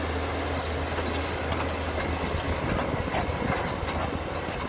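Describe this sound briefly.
Caterpillar 320BL excavator's diesel engine running steadily with a low drone.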